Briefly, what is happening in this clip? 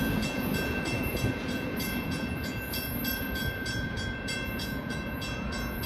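Freight train's rear cars rolling away on the track, the low rumble fading as they recede. A steady high ringing tone runs above it.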